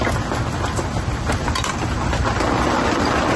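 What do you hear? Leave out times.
Wires and connectors handled and pushed into a plastic e-bike controller compartment: a string of small clicks and ticks of cable and plugs against plastic.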